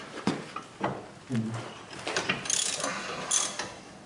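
Hand ratchet clicking as the 18 mm nut on a tie rod end is turned loose: a few single clicks, then quick runs of rasping clicks in the second half, cut off abruptly near the end.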